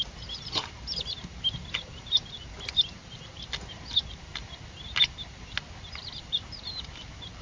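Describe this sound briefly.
King quail chicks peeping.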